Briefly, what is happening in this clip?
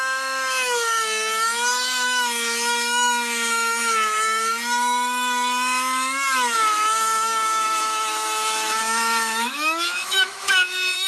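Porter-Cable router's motor whining as its bit cuts a rabbet into the top inside edge of a spruce hive box.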